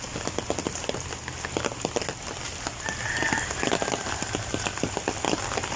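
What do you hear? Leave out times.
Rain falling.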